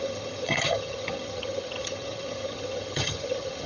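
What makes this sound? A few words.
clicks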